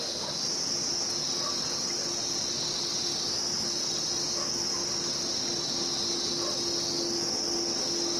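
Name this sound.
insects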